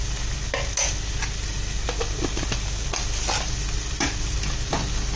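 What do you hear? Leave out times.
Thick prawn roast masala gravy cooking on the stove in a nonstick pan.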